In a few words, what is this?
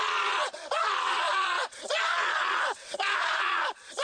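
man screaming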